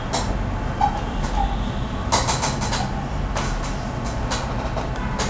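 Computer mouse clicking, with a quick run of four or five clicks about two seconds in and single clicks after, over a steady low hum.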